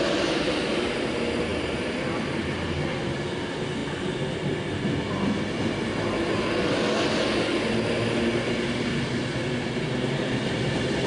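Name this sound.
electric train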